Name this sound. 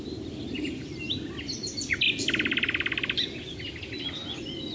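nightingale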